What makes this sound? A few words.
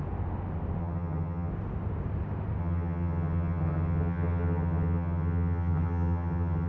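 engine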